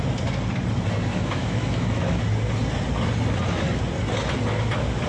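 Tracked excavator's diesel engine running steadily under load, with scraping and clanking of rubble in its bucket, loudest about three and a half seconds in.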